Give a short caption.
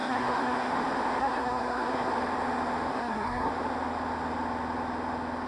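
Van's RV-6A light aircraft's piston engine and propeller droning steadily in flight at about 2,500 rpm, with a constant low hum and little change in level.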